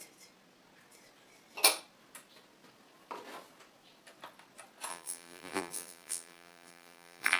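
Small steel sewing-machine parts clinking and clicking as they are handled and put down, in scattered separate knocks, with two sharper metallic clinks about one and a half seconds in and near the end.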